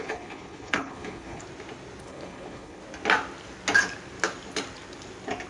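Metal spoon tapping and scraping against a metal pan while stirring pieces of dried coconut frying in ghee: a handful of irregular sharp taps, most of them bunched between about three and four and a half seconds in.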